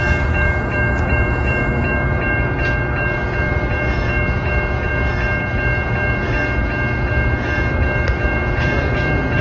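Distant approaching train: a faint low rumble with a steady, thin high-pitched whine of a few tones held throughout.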